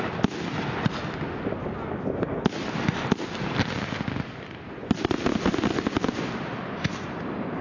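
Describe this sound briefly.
Many fireworks going off at once: a steady din of distant bangs.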